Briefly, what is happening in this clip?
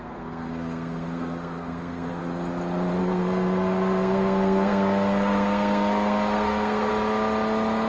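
Endurance race car's engine heard from inside the cockpit under hard acceleration, its note climbing steadily.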